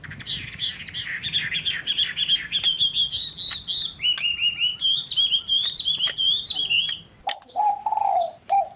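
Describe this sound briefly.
Small birds chirping busily, many quick high chirps sweeping up and down in pitch.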